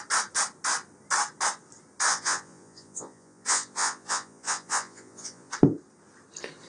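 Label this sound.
spray bottle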